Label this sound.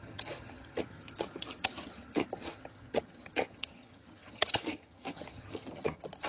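slime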